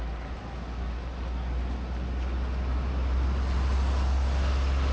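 Steady low road-traffic rumble with a noisy hiss above it, growing louder over the first three or four seconds and then holding.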